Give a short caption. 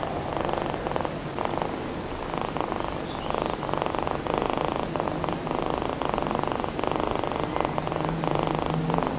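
A young kitten purring steadily, the purr swelling and easing in a slow rhythm.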